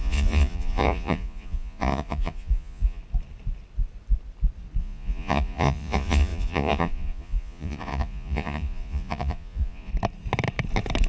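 Penn Fathom 25 narrow lever-drag reel being cranked hard in short spells while fighting a bluefin tuna: clusters of quick clicks and knocks from the reel and rod, over low thumps of handling heard up close.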